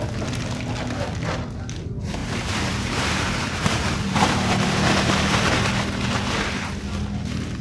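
Clear plastic wrapping crinkling and rustling as it is handled, loudest in the middle, with a sharper rustle near the end.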